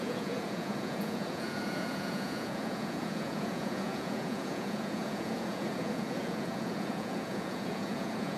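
Steady mechanical drone and hiss during aircraft deicing, with a low hum underneath, holding even and unchanging throughout.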